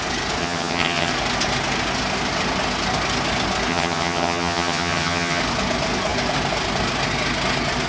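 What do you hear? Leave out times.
Fishing boat's engine idling steadily at the quay, a low even hum.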